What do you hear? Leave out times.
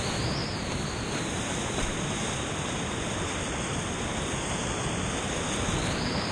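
Whitewater rapids rushing and churning around a kayak, a steady loud roar of water.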